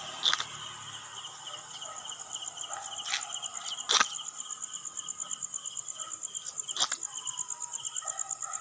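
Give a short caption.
Night insects trilling steadily, one high pulsing trill and a higher steady whine.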